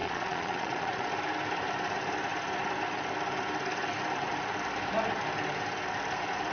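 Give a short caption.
Hightex flatbed single-needle lockstitch sewing machine, with wheel and needle feed and a driven roller presser foot, stitching through leather at a steady run.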